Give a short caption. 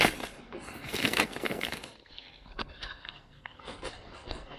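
Rustling and crunching of heavy winter clothing and boots shifting on snow-covered ice, in a quick irregular run of scrapes.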